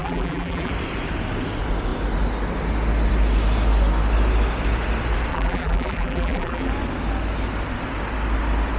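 Cars driving past one after another on a town street, a steady rush of tyres and engines that swells as one passes about three to four seconds in.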